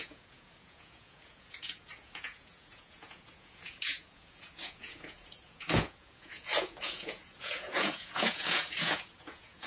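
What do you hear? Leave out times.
Plastic shrink-wrap being picked at and torn off a Blu-ray steelbook case.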